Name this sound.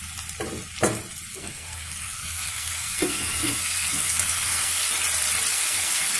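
frying food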